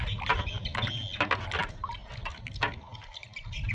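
Water splashing and sloshing in a basin as a hand scrubs a small plastic toy under the surface, in quick irregular splashes.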